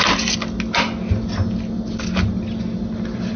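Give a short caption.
Plastic packaging of a round of panela cheese being peeled open and unwrapped by hand: several bursts of crinkling and tearing.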